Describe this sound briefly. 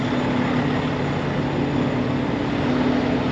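Steady mechanical drone of the tanker's hydraulic offload pump running off the truck.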